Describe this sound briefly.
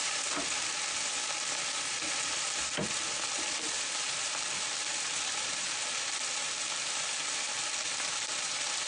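Ratatouille vegetables (eggplant, onion, tomato) sizzling steadily in a frying pan. A few light knocks of a knife on a wooden cutting board come through the sizzle.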